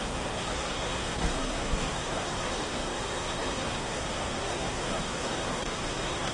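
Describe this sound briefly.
Steady rush of a rocky, shallow river running over rapids.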